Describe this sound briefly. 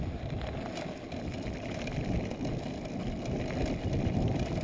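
Corratec mountain bike rolling along a gravel road: a steady rumble of tyres on loose stones with small rattles and clicks from the bike.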